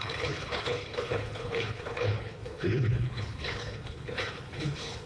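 Steady clock-like ticking, about three ticks a second, over a low hum, heard through a television speaker as exam-results envelopes are opened.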